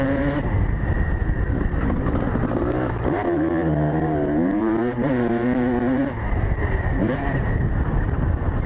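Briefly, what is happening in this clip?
Motocross bike engine heard from a camera mounted on the bike itself, running hard around a dirt track. Its pitch climbs and drops again and again as the throttle is opened and closed through the corners and straights.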